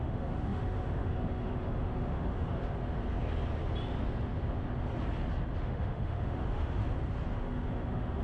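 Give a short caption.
Steady low rumble of wind on the microphone mixed with road and vehicle noise.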